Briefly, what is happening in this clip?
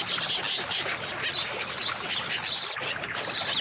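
Mallard ducks quacking, many calls in quick succession.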